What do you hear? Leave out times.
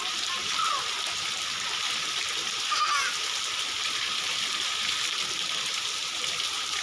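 Steady rain falling as a dense, even hiss, with a few brief, faint children's calls now and then.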